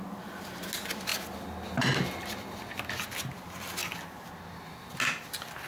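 Metal tools being handled and set down on a workbench: a few light clicks, then a sharp metallic clank about one and a half seconds in and another about five seconds in, as the snap ring pliers and the removed retaining clip are put aside.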